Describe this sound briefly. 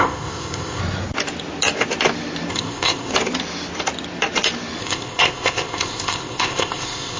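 Metal tools and parts clink and knock on a wooden workbench.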